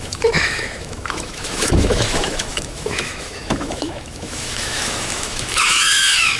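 Knocks and handling noises of fishing gear against a kayak, with one loud low thump about one and a half seconds in and a brief, wavering pitched sound near the end.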